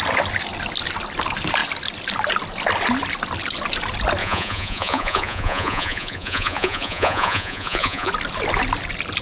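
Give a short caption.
Kayak paddling: water splashing and dripping off the paddle blades, many small irregular splashes and trickles.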